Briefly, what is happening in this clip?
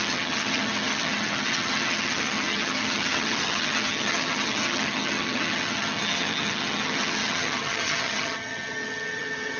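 Automatic horizontal hydraulic waste carton baler running.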